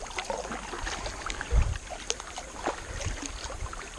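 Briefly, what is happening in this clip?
Kayak paddle strokes dipping and splashing in calm river water.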